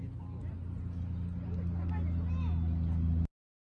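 Low, steady motor-vehicle engine hum that grows louder over a couple of seconds, under faint voices; the sound cuts off abruptly about three and a half seconds in.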